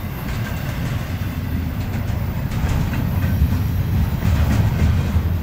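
Intermodal freight train's cars rolling past on the rails: a steady low rumble with faint clicking from the wheels. It grows a little louder about halfway through.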